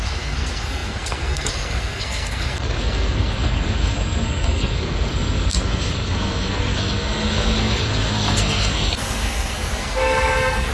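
Steady low outdoor rumble, with one short pitched toot, like a horn, about ten seconds in.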